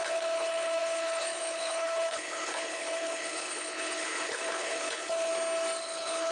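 Sliding table saw running with a steady hum, with light knocks and clicks as a wooden beam is slid along the carriage. Near the end a louder, rougher noise comes in as the cut begins.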